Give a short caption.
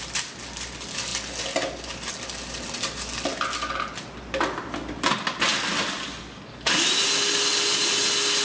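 Plastic Oreo packet crinkling and cookies clattering into a plastic food processor bowl.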